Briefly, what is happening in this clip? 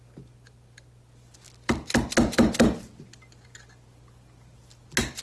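Fork seal driver slid over the motorcycle fork tube and tapped down onto the fork seal and circlip in the fork leg to seat them. The strikes come in four quick bursts of several sharp knocks each, with pauses between the bursts.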